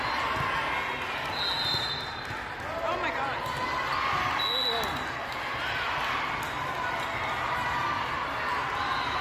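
Echoing din of a busy indoor volleyball hall: many voices and shouts over the thuds of balls being hit and bounced. Two brief high-pitched squeaks come about one and a half and four and a half seconds in.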